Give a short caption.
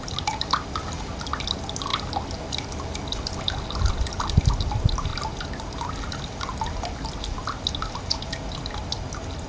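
Water dripping and trickling, with many small plops and drips scattered throughout.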